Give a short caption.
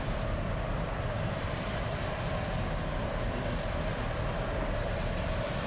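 High-speed jetfoil running past at speed.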